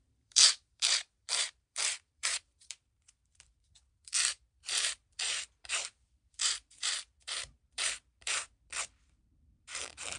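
Hand nail file rasping along the side of a clear Gel-X soft-gel nail tip in short separate strokes, about two a second, with a couple of brief pauses. The tip is being filed narrower to fit a narrow cuticle area.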